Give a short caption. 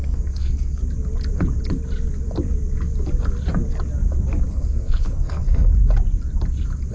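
Distant SpaceX rocket launch.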